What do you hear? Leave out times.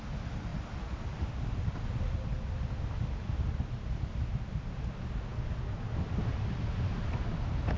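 Wind buffeting the microphone: a steady, heavy low rumble with no clear pattern.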